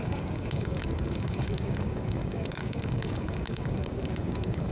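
Wood campfire burning in a steel fire pit: a steady low rush of flame with scattered sharp crackles and pops, the two loudest just under a second in and about a second and a half before the end.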